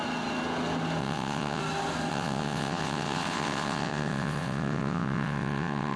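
A tracked armoured vehicle's engine running steadily as the vehicle drives past across rough ground, a constant low drone with higher tones above it.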